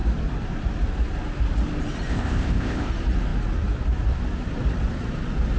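City street traffic noise, with a steady low rumble of vehicle engines running close by.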